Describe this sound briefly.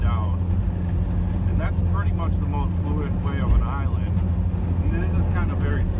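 Plow truck's engine running with a steady low drone inside the cab while the blade pushes snow.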